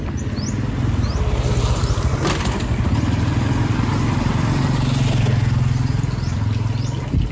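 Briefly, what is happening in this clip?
A vehicle passes on the road.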